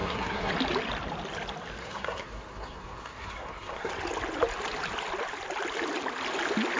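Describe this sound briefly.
Fast river water running.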